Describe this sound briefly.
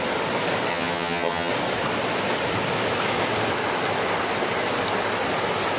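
Shallow, fast-flowing river running over a stony bed: a steady rush of water.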